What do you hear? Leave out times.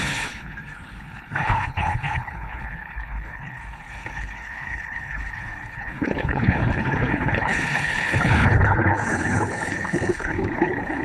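Scuba breathing heard underwater.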